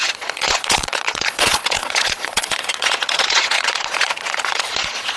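Packaging crinkling and rustling as it is handled and opened, with many sharp crackles.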